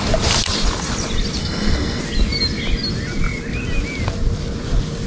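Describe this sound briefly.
Open-water ambience.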